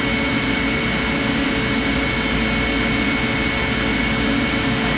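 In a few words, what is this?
lathe spindle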